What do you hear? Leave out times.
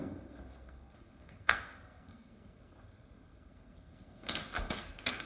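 Handling sounds while fitting a microfiber mop head onto a spin mop's plastic base.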